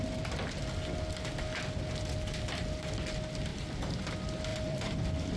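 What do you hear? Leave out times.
Hail falling on a car's metal hood and the wet pavement: a dense, irregular patter of sharp ticks and clicks over a steady hiss of falling rain and hail. A faint steady hum runs underneath.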